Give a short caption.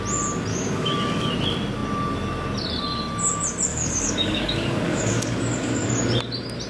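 Small birds chirping and twittering over a steady low background hum.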